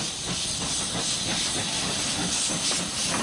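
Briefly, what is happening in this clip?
Steam locomotive working, with heavy steam hiss and rhythmic exhaust beats.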